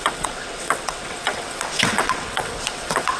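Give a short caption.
Table tennis rally.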